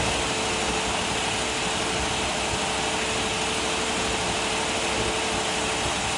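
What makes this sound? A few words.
convertible top motor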